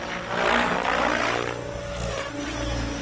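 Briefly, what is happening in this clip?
Electric Diabolo RC helicopter with Radix 710 main blades at about 1800 rpm headspeed, flying aerobatics: rotor-blade whoosh and motor whine rising and falling in pitch, again and again, as it swoops back and forth.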